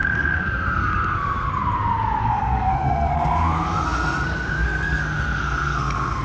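Emergency-vehicle siren wailing, rising and falling slowly about every four seconds over a low rumble; it cuts off suddenly near the end.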